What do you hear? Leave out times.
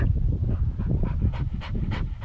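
A hunting dog panting hard and irregularly, winded after retrieving a shot pheasant, over a low rumble of wind on the microphone.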